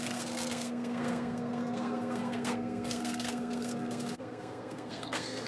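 Plastic snack bags crinkling and rustling as they are handled and pushed into a snack vending machine's spiral coils. Under it runs a steady electrical hum from the vending machines, which dips for a moment about two-thirds of the way in.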